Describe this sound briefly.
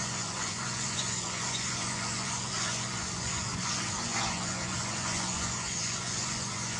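A steady low mechanical hum with a constant hiss over it, unchanging throughout.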